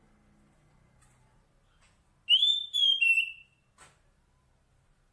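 Female Oriental magpie-robin (kacer poci) giving a short, loud call of about three quick whistled notes, each dropping slightly in pitch, about two seconds in and lasting about a second. This is the call a female uses to summon a male. A few faint clicks are heard around it.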